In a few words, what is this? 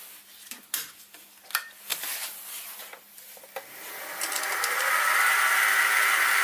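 milling machine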